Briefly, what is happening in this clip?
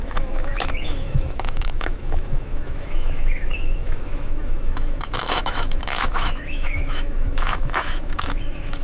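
Scattered clicks and a brief rustle as a roast pig head on a wooden spit is handled.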